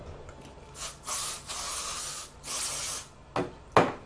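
Two bursts of hissing: the first about a second and a half long, the second shorter. A sharp click and then a louder knock follow near the end.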